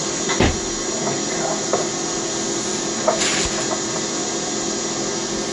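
Steady electrical hum on an old home-video soundtrack, with one sharp knock about half a second in and a softer click a few seconds later.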